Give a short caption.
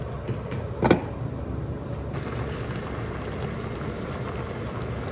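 A glass lid set onto a cooking pot.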